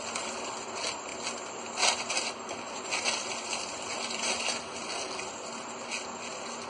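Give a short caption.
Thin white paper rustling and crinkling as it is folded and rolled by hand around a shawarma wrap, in irregular crackles.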